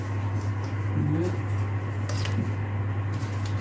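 Steady low hum with a few light clicks and rustles from fingers handling something small over a glass mixing bowl. A short, soft, low rising sound comes about one and a half seconds in.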